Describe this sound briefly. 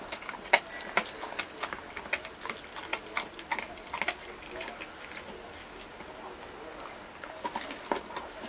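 A husky cross collie crunching on a raw oxtail bone: faint, irregular cracks and clicks of teeth on bone.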